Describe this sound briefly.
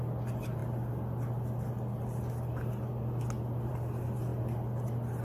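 Paper strips being folded back and forth into an accordion, with scattered soft creasing crackles, over a steady low hum.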